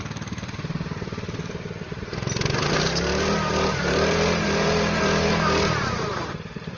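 Small engine of an old minibike running low, then revving up for about four seconds as the rear wheel spins in the dirt in a burnout, then dropping back to a low run near the end.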